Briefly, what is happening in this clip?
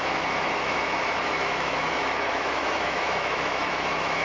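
Small gasoline engine of a homemade bandsaw mill running steadily while the band blade saws through a log, with a constant high whine over the engine.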